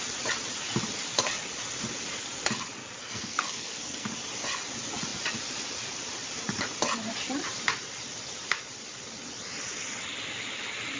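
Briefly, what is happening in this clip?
Chicken pieces and vegetables sizzling in hot oil in a pan, stir-fried with a spatula that scrapes and clicks against the pan again and again.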